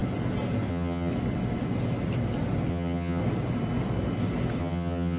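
Steady low mechanical hum and rumble of a shop interior's machinery and ventilation, with a few faint clicks.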